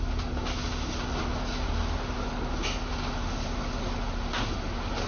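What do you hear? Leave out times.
Alexander Dennis Enviro400 double-decker bus heard from inside while under way: a low engine and driveline rumble, with a whine whose pitch rises and falls as the bus speeds up and slows.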